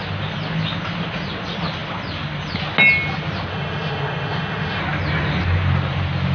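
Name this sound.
angle iron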